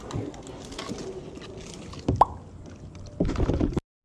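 A small plastic kayak being paddled and handled: scattered light knocks and clicks, a short high squeak about two and a half seconds in, and a louder rush of noise near the end.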